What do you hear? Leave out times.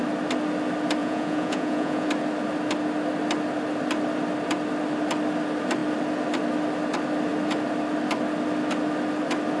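The 3.5-inch drive of an Epson SD-800 floppy unit is reading a 720K disk track by track in a linear verify.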